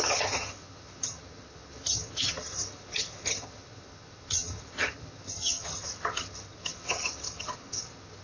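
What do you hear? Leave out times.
Foam adhesive dimensionals being peeled from their backing sheet and pressed onto a paper card layer: faint, irregular crackles, small tearing sounds and clicks of paper handling.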